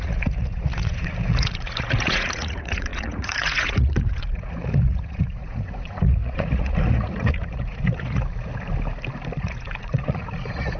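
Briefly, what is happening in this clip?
Rushing white water close around a kayak-mounted GoPro as an Old Town Dirigo 106 kayak runs a rapid, with many splashes and knocks of water and paddle against the hull and camera.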